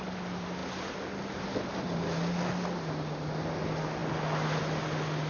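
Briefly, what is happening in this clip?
A cabin cruiser's engine running through rough inlet water, its pitch falling and rising several times as the throttle changes, with the splash and wash of breaking waves surging loud and soft over it.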